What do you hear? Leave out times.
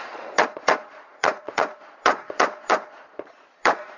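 Competition pistol fired semi-automatically in rapid pairs and quick strings, dozens of shots in all, with short pauses between strings.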